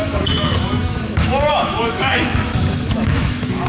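Basketball bouncing on a hardwood gym floor, with a few short high sneaker squeaks and players' voices in the large hall.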